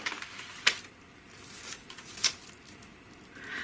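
Kraft paper and bubble wrap rustling and crinkling as a bubble-wrapped parcel is slid out of its paper wrapper, with two sharp crackles, one about a second in and one midway.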